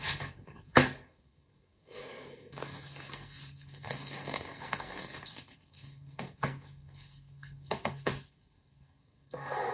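Thin disposable glove being pulled on and worked over the hand: irregular rustling and stretching, with a sharp click about a second in.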